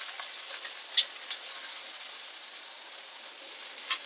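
Sliced onion, garlic and ginger sizzling in hot oil in a non-stick wok: a steady frying hiss, with two sharp pops of spitting oil, one about a second in and one near the end.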